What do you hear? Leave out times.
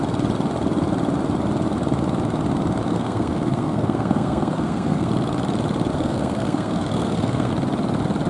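Small engine of a wooden outrigger fishing boat running steadily, with the wash of surf around it.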